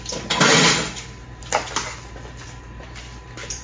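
Plastic safety knife chopping a bell pepper on a plastic cutting board: one loud knock about half a second in and a lighter one about a second later.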